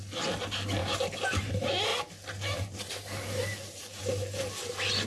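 Wet rubber dishwashing gloves rubbing over a soapy porcelain cup, giving short irregular squeaks over a wet rubbing sound. A steady low hum runs underneath.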